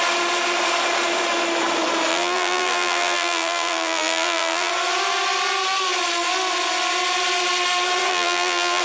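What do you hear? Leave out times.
Walkera F210 3D racing quadcopter's brushless motors and propellers whining at a steady pitch in flight, heard up close from a camera on the frame.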